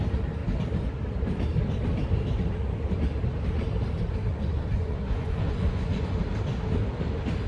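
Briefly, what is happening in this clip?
CFR Călători passenger coaches rolling past, their wheels clicking irregularly over rail joints and points, with a steady hum underneath.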